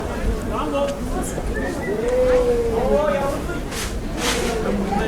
berlin, maybachufer: wochenmarkt - the city, the country & me: market day
a walk around the market
the city, the country & me: november 19, 2010